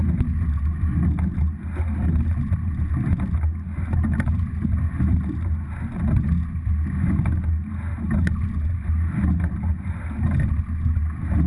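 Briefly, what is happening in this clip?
Steady rush of water along the hull of a racing double scull under way, with wind rumbling on the boat-mounted camera's microphone.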